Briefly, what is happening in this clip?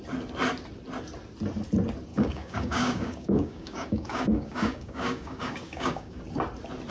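Two dogs licking their empty bowls clean: irregular wet lapping and slurping, with the bowls knocking and scraping against the table and stool.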